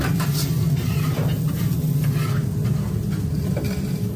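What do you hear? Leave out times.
Commercial kitchen clatter: scattered knocks and clinks of containers and utensils being handled on a steel counter, over a steady low hum.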